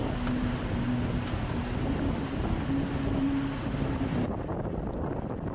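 Vehicle engine and road rumble heard from inside a moving car, with wind buffeting the microphone. A steady engine hum shifts up and down in pitch a few times, then fades into the rumble about two-thirds of the way through.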